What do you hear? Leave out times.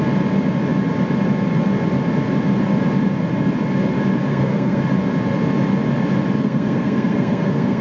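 Multi-burner gas forge running: a loud, steady low rush of burning gas with faint steady whistling tones above it, unchanging throughout.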